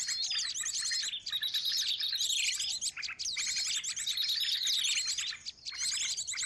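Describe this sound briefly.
Bird-trapping lure recording of many small songbirds calling at once, layered together: a dense, continuous mix of rapid high trills and chirps with repeated falling whistled notes.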